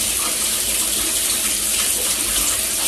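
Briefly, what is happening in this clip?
Flour-dusted persimmon slices sizzling in olive oil in a frying pan over medium heat: a steady frying hiss.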